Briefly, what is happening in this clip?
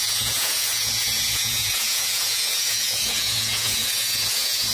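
Compressed air hissing steadily from a handheld air blow gun fed by an air compressor, blowing dust out.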